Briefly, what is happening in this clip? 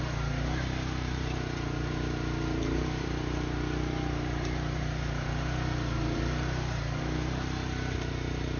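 Chery one-ton mini excavator's Briggs & Stratton 13.5 hp engine running steadily while it digs.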